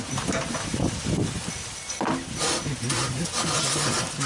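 A bench drill press's iron table being handled and adjusted by hand: a sharp knock about two seconds in, then scraping and rubbing.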